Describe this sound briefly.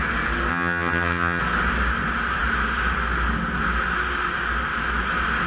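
Snowmobile running steadily at speed.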